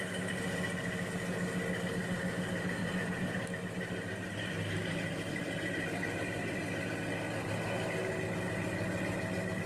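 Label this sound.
truck engine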